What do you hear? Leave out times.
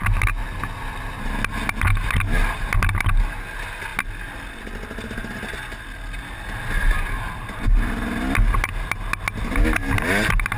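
KTM 250 EXC dirt bike engine revving up and down as it is ridden over rough ground, heard from the rider's helmet, with frequent wind buffeting and knocks on the microphone.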